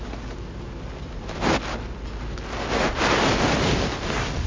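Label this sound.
fabric rustling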